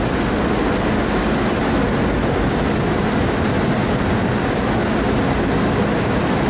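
Steady rushing noise of a ferry under way: wind and water rushing past, over a low steady hum.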